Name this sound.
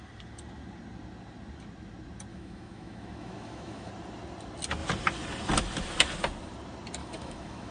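sunroof motor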